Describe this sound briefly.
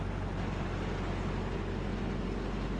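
A slow-moving line of narrow-gauge locomotives, a small diesel coupled to steam engines, rolling past with the diesel running and a steady hiss throughout.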